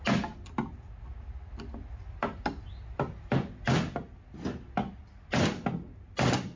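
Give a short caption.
Claw hammer striking a screwdriver held against an antique drawer lock, driving the paint-stuck lock mechanism down out of the wooden drawer front.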